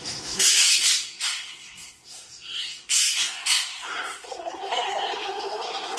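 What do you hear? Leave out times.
Galah (rose-breasted cockatoo) calling.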